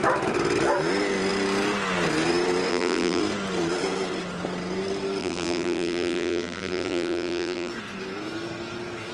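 Yamaha Blaster 200's single-cylinder two-stroke engine running and revving up and down, its pitch dipping and climbing again several times. It is running on a homemade reed petal cut from a bank card in place of a broken dual-stage reed.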